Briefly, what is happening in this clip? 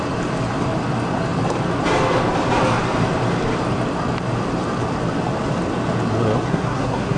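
Fish market background.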